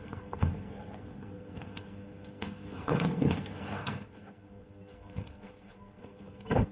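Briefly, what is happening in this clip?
Small handling noises from working on an opened tablet by hand with tweezers.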